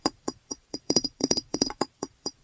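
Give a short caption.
A fast, irregular run of taps and clicks.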